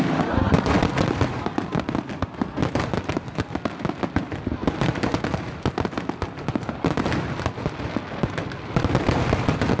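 Fireworks display in full barrage: aerial shells and low water-surface fireworks bursting in rapid overlapping bangs and crackle, several reports a second, with louder booms standing out at intervals.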